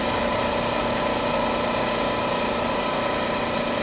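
An engine running steadily at an even speed: a constant hum that neither rises nor falls.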